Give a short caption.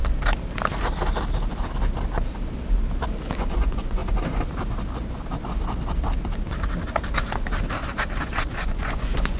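Lamy fountain pen nib scratching faintly on journal paper as handwriting is written, in runs of short strokes with brief pauses between words.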